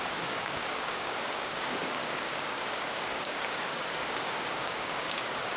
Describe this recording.
Recording in Cervena in the Sumava National Park, Czech Republic. A winter's morning, snow slowly melting and falling from trees next to a small stream.